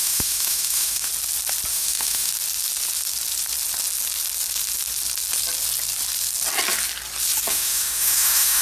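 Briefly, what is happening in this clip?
Black Angus ribeye steak sizzling steadily on a hot flat steel griddle, with small crackles.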